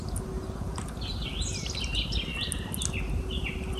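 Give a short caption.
Several small songbirds chirping and singing, with fast repeated trills, over a steady low outdoor rumble.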